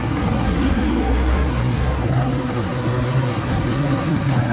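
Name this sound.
vehicle engine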